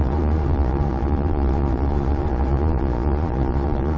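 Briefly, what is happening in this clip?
Car engine and road noise inside the cabin while driving at a steady speed.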